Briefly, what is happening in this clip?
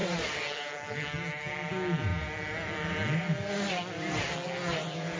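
Standard 120cc underbone racing motorcycles running flat out as several bikes approach and pass in turn. The engine pitch rises and falls several times.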